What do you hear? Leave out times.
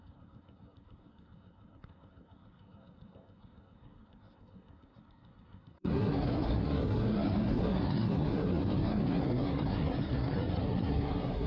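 Small engines of fuel-barge pumps running with a steady, rapid chugging.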